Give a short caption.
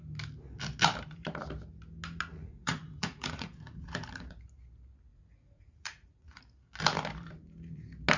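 Plastic toy fruit and vegetables being cut with a plastic toy knife: irregular clicks and taps of plastic knocking on a plastic cutting board, and several short rasping rips as the Velcro-joined halves are pulled apart.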